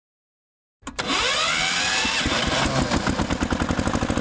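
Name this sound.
engine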